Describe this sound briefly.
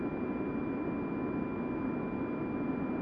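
Aircraft engines in flight: a steady high whine over a dense rumble.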